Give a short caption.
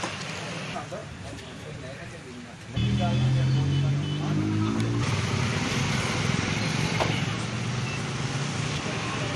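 Motor vehicle engines running and passing on a street, with people talking in the background.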